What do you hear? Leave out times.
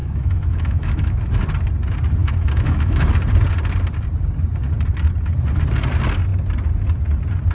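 Passenger van driving, heard from inside the cabin: a steady low rumble of engine and tyres with frequent small clicks and rattles.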